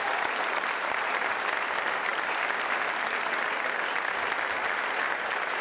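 Crowd applauding steadily: dense, sustained clapping from many hands.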